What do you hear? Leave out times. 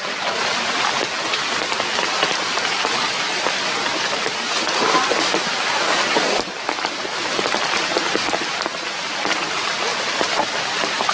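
Steady rain falling: an even hiss with many raindrops ticking.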